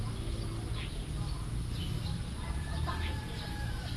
竹43鄉道富興, Emei Township - small village
A small village in the mountains, Traffic sound, sound of birds, Chicken cry, Planted areas of tea, Binaural recordings, Sony PCM D100+ Soundman OKM II
Hsinchu County, Emei Township, 竹43鄉道15號